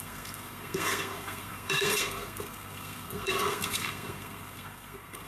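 A spoon stirring a dressed vinegret salad of sauerkraut, diced beets and potatoes in a bowl: four short, wet, scraping strokes about a second apart.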